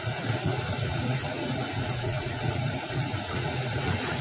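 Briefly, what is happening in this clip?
Steady hiss of a lidded wok of vegetables cooking on a lit gas stove: steam and sizzle under the aluminium lid with the burner flame beneath.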